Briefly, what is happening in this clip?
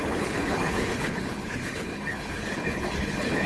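Freight train coal cars rolling past close by: a steady rumble of steel wheels on rail with clickety-clack over the joints and a thin, steady high squeal from the wheels.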